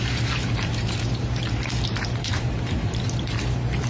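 A plastic spoon stirring a wet, saucy mix of shaved beef, onions and peppers in a skillet: soft squishing with many light clicks and ticks, over a steady low hum.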